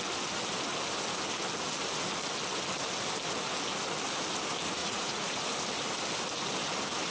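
Steady rain falling: an even hiss, with scattered sharper drop hits.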